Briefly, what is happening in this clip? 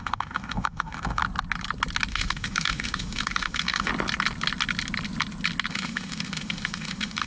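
Fishing lure rattling underwater: a lipless crankbait's rattles and hooks clicking rapidly and irregularly, heard underwater, over a steady low rumble of water.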